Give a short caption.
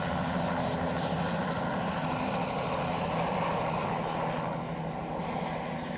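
Light helicopter flying low past, its rotor and engine running steadily.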